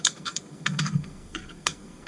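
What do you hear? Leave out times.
Small metal clicks and taps of hand tools and parts being handled on an aluminium Holley 4150 carburettor baseplate.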